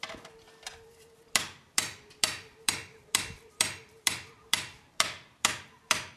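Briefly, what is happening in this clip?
Blacksmith's hand hammer striking hot steel on an anvil.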